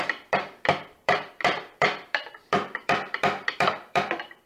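Rubber mallet lightly tapping a teak chair frame, alternately above and below a loose glued dowel joint, in a steady run of about three taps a second to knock the joint apart.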